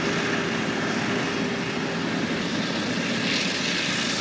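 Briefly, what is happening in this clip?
Claas Jaguar 970 forage harvester running under load while chopping maize.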